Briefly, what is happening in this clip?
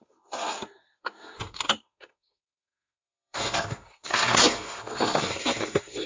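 Short rustles and crunches as gear is handled at a sled, a brief pause.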